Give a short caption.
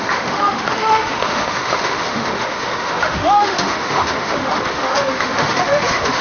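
Open-air ambience of indistinct voices and general noise, with a pigeon cooing.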